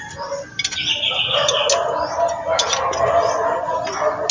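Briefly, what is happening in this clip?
Small metal hand wrench clicking and clinking irregularly against a bolt as the clutch slave cylinder is bolted back on, with birds calling in the background.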